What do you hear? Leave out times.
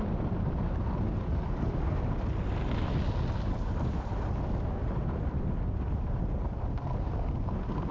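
Wind rushing over the microphone of a skier going downhill at speed, mixed with the rumble of skis running on groomed spring snow.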